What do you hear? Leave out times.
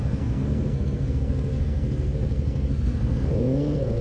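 Benelli 600 GT motorcycle's inline-four engine running steadily as it rides through a flock of sheep.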